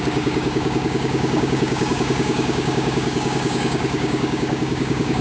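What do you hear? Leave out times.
Sawmill machinery running steadily with an engine-like drone.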